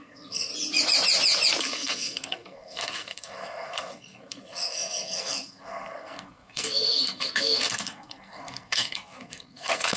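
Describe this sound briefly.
Clear plastic shrink wrap crinkling and tearing as it is pulled off a pair of aerosol deodorant cans. It comes in several bursts of rustling.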